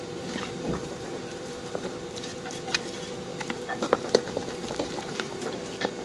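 Silicone spatula stirring flour into thick, wet cake batter in a glass bowl: faint squishing with soft scattered clicks of the spatula against the glass, more frequent in the second half.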